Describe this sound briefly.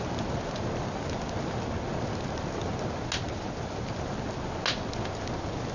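Fireplace crackling over a steady hiss of rain.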